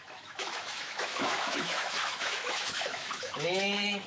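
Water splashing and sloshing in a shallow concrete fish pond as a hand stirs and scoops through it.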